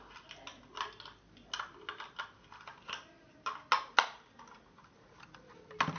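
Plastic LEGO bricks and modules clicking and knocking together as they are handled and set in place: scattered sharp clicks, with a quick cluster of several about four seconds in.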